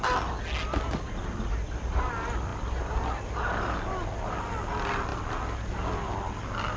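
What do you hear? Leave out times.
Wild animals calling: many short, bird-like calls overlapping, over a low steady hum.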